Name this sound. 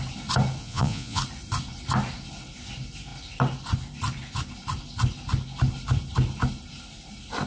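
knife chopping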